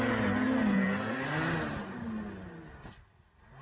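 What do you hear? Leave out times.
Snowmobile engine revving.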